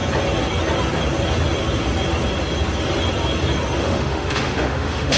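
Metal lathe running with a large compressor piston turning in its four-jaw chuck: a steady motor hum and rumble, with a few short hissy scrapes near the end.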